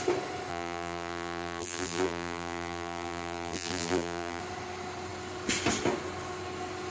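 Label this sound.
extruder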